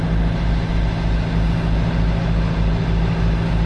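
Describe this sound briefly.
Heavy engine running steadily at a constant speed, with an even low throb.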